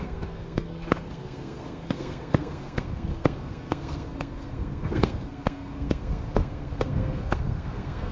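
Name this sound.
wind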